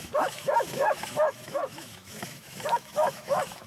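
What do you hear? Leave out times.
Traditional rope-pulled wooden churning stick squeaking as it turns back and forth in a metal pot of milk.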